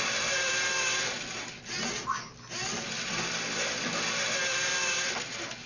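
LEGO Mindstorms NXT servo motors and plastic gears whirring as the colour sorter turns its four-compartment tray and ejects balls. It runs in two long stretches with a brief pause about two seconds in.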